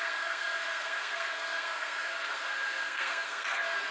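Kenwood stand mixer's motor running steadily at speed 3–4 with a constant whine, its K paddle beating butter and sugar. Two short clicks a little after three seconds in.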